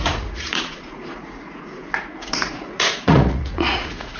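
Handling sounds: irregular clicks and knocks as a plastic shampoo bottle and tub are handled, the loudest a knock nearly three and a half seconds in.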